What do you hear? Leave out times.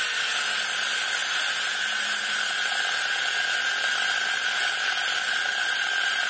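Angle grinder converted into an electric chainsaw with a bar-and-chain attachment, cutting wooden logs.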